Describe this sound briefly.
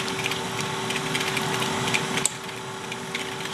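KitchenAid stand mixer running steadily, its whisk attachment beating a thick cream cheese mixture in the stainless steel bowl, with a constant motor whine.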